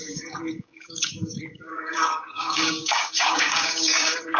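Hands splashing and squelching through shallow muddy water and weeds, groping for fish, in irregular bursts; the loudest splash comes about four seconds in.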